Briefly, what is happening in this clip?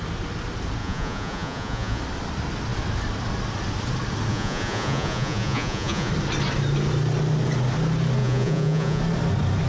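Street traffic: cars, vans and motorbikes driving past.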